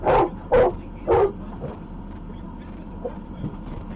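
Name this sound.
dog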